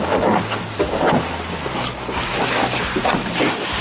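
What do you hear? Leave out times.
Carpet-style truck bed mat being laid into a pickup bed over a spray-in liner.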